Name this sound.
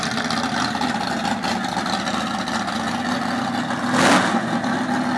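truck engine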